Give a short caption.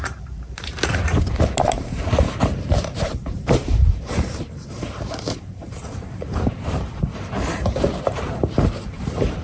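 Close-up packing sounds: socks and fabric rustling as they are stuffed into zippered packing pouches, a zipper being pulled, and small taps and knocks as things are handled and set down.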